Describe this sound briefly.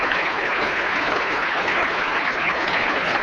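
Audience applauding steadily.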